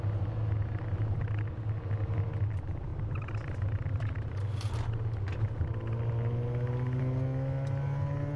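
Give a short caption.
A Mazda RX-8's two-rotor Renesis rotary engine heard from inside the cabin while driving.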